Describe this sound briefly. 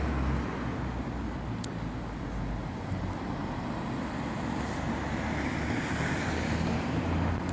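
Street traffic rumble while an Edinburgh tram, a CAF Urbos 3, waits at the stop.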